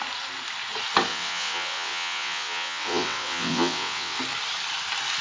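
Sliced onions and chopped tomato sizzling steadily in hot mustard oil in a frying pan, with a few sharp clicks of a metal utensil as the pan is stirred.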